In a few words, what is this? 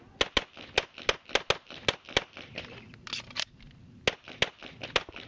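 pistol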